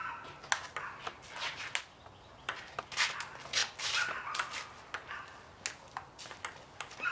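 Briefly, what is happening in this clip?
Ping-pong ball clicking sharply and irregularly off paddles, the table and the concrete during a fast rally.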